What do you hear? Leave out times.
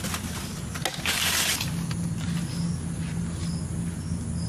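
A heavy steel knife forged from a disc-plough blade chopping into a wooden stick on a log.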